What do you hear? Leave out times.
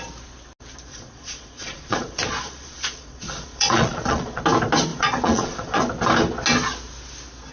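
Wooden spatula and wooden spoon scraping and knocking against a frying pan while stir-frying crumbled seasoned laver.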